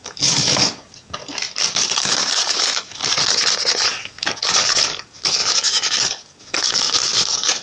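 Steel tape measure blade pulled out and run back into its case over and over, in about six rasping strokes with small clicks between them. Its mechanism has been freshly oiled to cure jamming and now runs freely.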